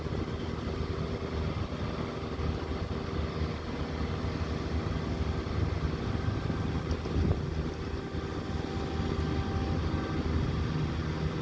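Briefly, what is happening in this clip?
Mini amphibious excavator's diesel engine running steadily, its level swelling and easing a little as the hydraulics work the boom and bucket.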